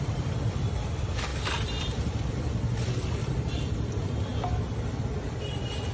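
A steady low mechanical rumble throughout, with a few sharp clinks of aluminium pots and ladles against each other about one and a half, three and four and a half seconds in.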